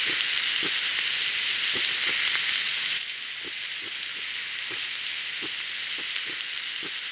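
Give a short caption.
Tri-tip steak sizzling on a hot ribbed grill pan over a wood fire.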